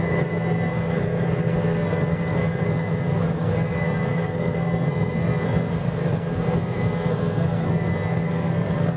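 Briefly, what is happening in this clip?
Helicopter in flight: a steady, loud low drone from the rotor and engine with a thin constant high whine above it, unchanging throughout.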